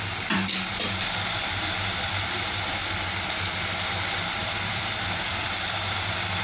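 Onions, green chillies, curry leaves and ginger-garlic paste sautéing in oil in a metal pressure cooker pan, a steady sizzle, with three quick metallic knocks about half a second in from the perforated steel ladle striking the pot.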